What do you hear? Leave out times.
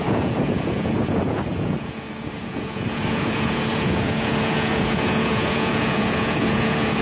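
Pontoon boat's outboard motor running steadily at speed, with water splashing along the pontoons and wind on the microphone.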